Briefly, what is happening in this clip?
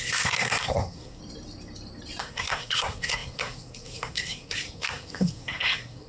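A deck of oracle cards being shuffled by hand.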